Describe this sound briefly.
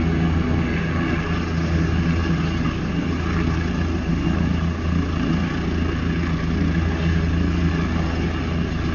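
Air ambulance helicopter running on the ground with its rotor turning before take-off.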